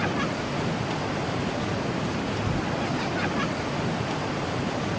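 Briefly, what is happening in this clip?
Steady rushing noise of ocean surf and wind on a beach, with no breaks.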